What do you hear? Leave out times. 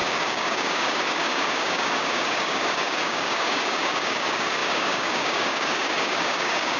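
Steady rushing of a mountain river, an even roar of water with no change throughout.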